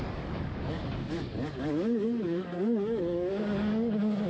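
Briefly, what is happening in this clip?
85cc two-stroke motocross bike engine being ridden hard, its revs climbing and dropping again and again with throttle and gear changes.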